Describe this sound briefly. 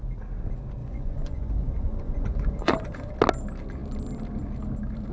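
Low engine and tyre rumble of a passenger car, heard inside the cabin, building as the car pulls away from a standstill and drives on. Sharp clicks and knocks come at irregular intervals.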